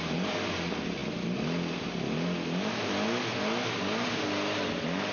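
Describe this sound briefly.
A modified classic Mini's engine revving up and down several times.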